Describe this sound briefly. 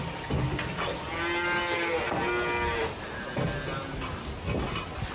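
Calves mooing.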